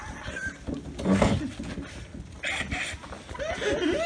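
A person's short, stifled vocal noises through pressed lips, a few scattered grunts and breaths with quiet gaps between them.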